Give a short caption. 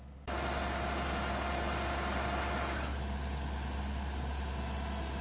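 Kubota DC-105X combine harvester's diesel engine running steadily while its unloading auger discharges rice into sacks.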